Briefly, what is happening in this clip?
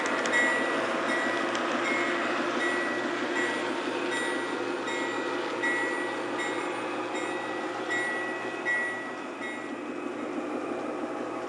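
O scale model diesel locomotive's onboard sound system and the train running on the track.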